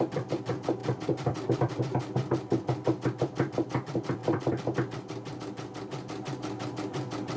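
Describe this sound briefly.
CNY portable embroidery machine stitching out a test design.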